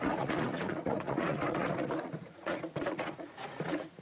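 Old wooden plank door, locked, being shoved and wrenched open: a dense run of rattling, knocking and creaking wood.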